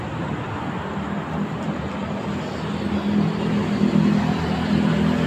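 A motor running with a steady low hum over background street noise, the hum growing louder from about halfway through.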